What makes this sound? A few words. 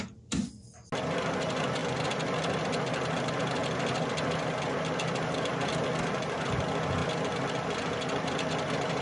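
lathe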